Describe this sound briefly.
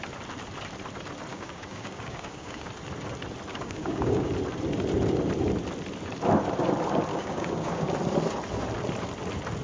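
Steady rain falling through a thunderstorm.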